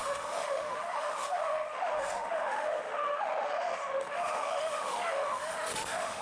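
A pack of rabbit beagles baying, many wavering howls overlapping without a break, with a few crackles of dry leaves and brush underfoot.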